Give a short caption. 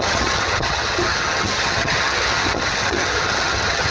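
Chopped okra sizzling steadily in hot oil in a pan as it is stirred. A spatula knocks sharply against the pan a few times.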